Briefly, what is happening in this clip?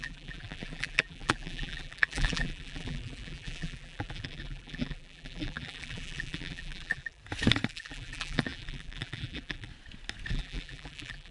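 Mountain bike riding fast down a dirt trail covered in dry leaves: steady tyre noise over the ground with frequent knocks and rattles from the bike over bumps.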